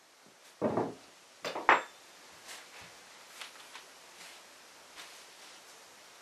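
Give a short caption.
Hammer blows on a wooden floor: a few single metallic-ringing knocks.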